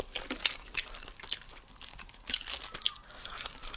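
Boiled crayfish shells cracking and crunching as they are twisted apart and peeled by hand: a quick run of sharp clicks and crackles.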